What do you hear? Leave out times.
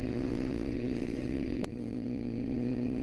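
BMW S1000RR inline-four engine pulling the bike along at a steady cruise, its note holding one pitch.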